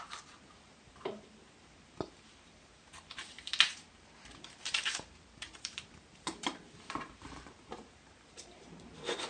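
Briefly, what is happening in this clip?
A kitchen knife tapping and scraping on a plastic cutting board and against a bell pepper as it is cored and sliced, in irregular sharp knocks.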